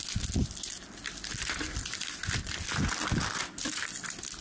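Bubble-wrap plastic crinkling and crackling irregularly as hands peel and pull it off a motorcycle exhaust.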